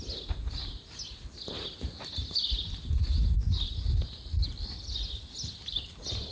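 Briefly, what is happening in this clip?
Small birds chirping on and on, with soft, irregular thuds of a horse's hooves trotting on arena sand underneath.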